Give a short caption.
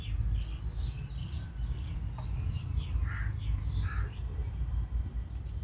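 Small birds chirping in many short, quick calls.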